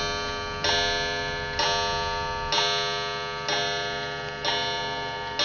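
A bell striking seven times, about once a second, each stroke ringing on and fading before the next.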